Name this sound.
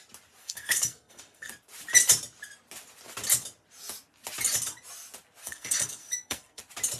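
punching bag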